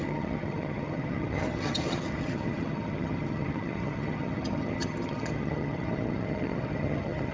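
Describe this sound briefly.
Scattered light clinks and scrapes of oyster shells, an oyster knife and metal tweezers against ceramic bowls and a steel counter as oysters are shucked, with a few sharper clinks, over a steady hum of kitchen equipment.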